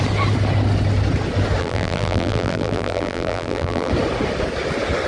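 Small waves washing and breaking on a sandy shore, with wind buffeting the microphone. A low steady hum fades out about one and a half seconds in.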